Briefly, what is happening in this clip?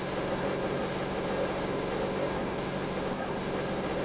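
Steady electrical mains hum, a constant buzz made of several steady tones.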